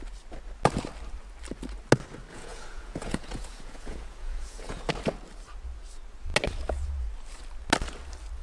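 Firewood being chopped: a series of sharp wooden chops, roughly one every second and a half, with a short pause about two and a half to four and a half seconds in.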